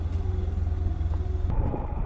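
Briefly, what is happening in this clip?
Motorcycle riding downhill on a rough, rocky track, with heavy wind rumble on the microphone.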